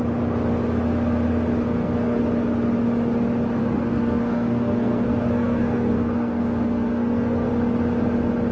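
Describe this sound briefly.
Korvan grape harvester running steadily as it picks along the row, a constant engine drone with a droning hum.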